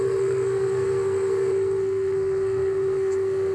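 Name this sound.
lathe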